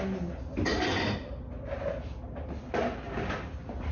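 Handling sounds of a wooden board on a sculptor's turntable being turned: a scraping rustle about a second in and a sharp knock about three seconds in.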